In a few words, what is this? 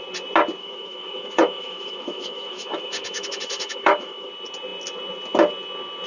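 flock applicator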